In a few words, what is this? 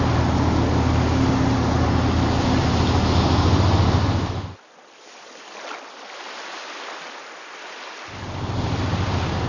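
wind and waves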